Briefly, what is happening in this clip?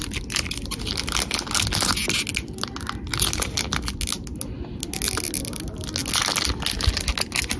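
Foil Pokémon booster pack wrappers crinkling and tearing open by hand: an irregular run of sharp crackles and rips.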